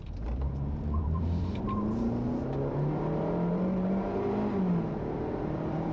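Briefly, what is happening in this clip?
2011 Hyundai Sonata's 2.4-litre direct-injection four-cylinder engine, heard from inside the cabin, pulling the car away under acceleration.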